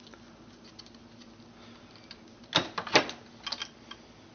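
Small hard clicks of a plastic flashlight-holder adapter and its mount being handled and pressed onto a rifle's A2 front sight: two sharp clicks about two and a half seconds in, then a few lighter ticks, over a faint steady hum.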